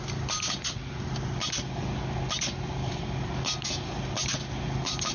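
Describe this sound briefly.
Pneumatic staplers firing staples through an erosion control blanket into the soil.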